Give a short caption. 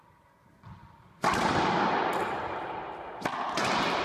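Racquetball rally in an enclosed court: a few soft ball bounces.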